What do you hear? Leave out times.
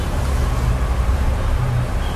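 A steady low rumble, with no sharp sounds in it.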